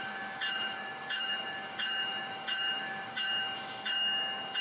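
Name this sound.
train bell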